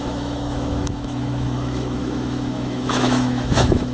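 A steady low engine-like hum, with a brief rustle about three seconds in.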